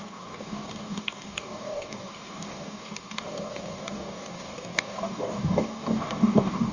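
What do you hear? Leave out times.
Underwater sound through an action camera's housing.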